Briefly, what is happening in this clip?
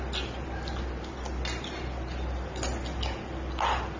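Close-miked eating by hand: fingers working rice and curry on a steel plate, and wet mouth sounds, heard as a series of short sharp clicks.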